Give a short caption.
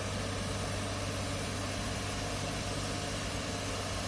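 Diesel engine of a snow-clearing wheel loader with a rotary snow blower running, its pitch rising and falling gently.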